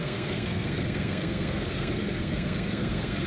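A small engine running steadily, giving a continuous low drone at an even level.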